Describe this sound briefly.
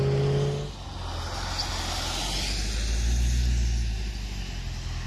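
Chevrolet Corvette C8's 6.2-litre V8 accelerating hard through the gears, its exhaust note climbing in pitch and dropping back at each upshift, in several pulls heard both close at the tailpipes and as the car pulls away.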